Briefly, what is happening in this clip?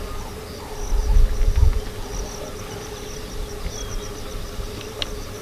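Outdoor insect chorus: rapid, high-pitched pulsing chirps over a steady lower hum.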